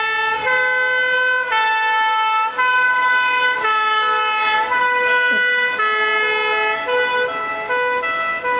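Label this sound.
siren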